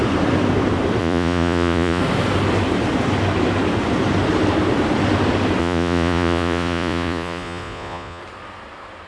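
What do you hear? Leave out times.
Two coupled ICE 3 high-speed electric trainsets passing at speed.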